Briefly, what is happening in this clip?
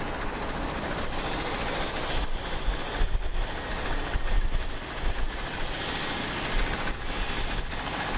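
Jet airliner's engines running loud as it rolls down the runway, a heavy rumble that rises and falls unevenly.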